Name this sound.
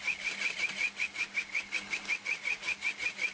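milling machine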